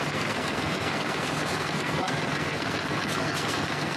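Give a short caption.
Motor-driven sprayer pump running steadily, with the hiss of paint spraying from a hand lance.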